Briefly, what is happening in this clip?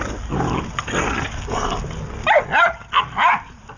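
Tosa Inu puppies jostling and scuffling together.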